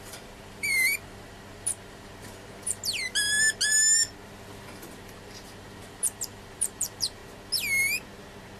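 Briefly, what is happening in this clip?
Cotton-top tamarin calling.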